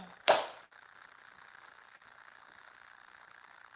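A man's single short, sharp gasp of breath about half a second in.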